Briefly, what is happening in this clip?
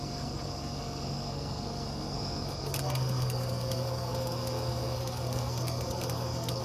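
Truck-mounted borewell drilling rig running steadily with a low hum.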